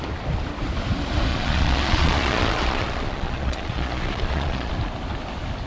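Sea waves washing and splashing against a stone jetty, with wind buffeting the microphone; the wash swells loudest about one and a half to two and a half seconds in.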